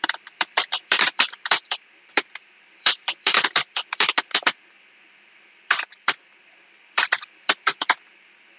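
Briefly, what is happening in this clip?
Typing on a computer keyboard.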